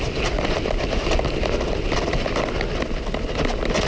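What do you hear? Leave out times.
Irregular crunching steps on a dry, stony dirt trail.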